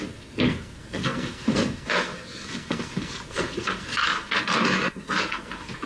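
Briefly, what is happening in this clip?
A person panting, with irregular knocks and bumps throughout.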